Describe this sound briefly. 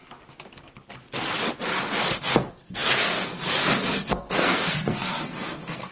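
Wooden float pushed in long strokes over Ditra XL plastic uncoupling membrane, scraping across its dimpled surface to embed it in fresh thin-set.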